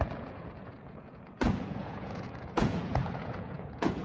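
Aerial firework shells bursting directly overhead: five sharp booms about a second apart, two of them smaller, each trailing off in a long echo.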